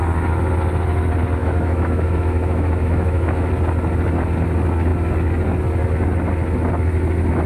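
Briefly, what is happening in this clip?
Passenger ferry's engine running steadily under way, a deep even drone with a hiss of wash and wind over it.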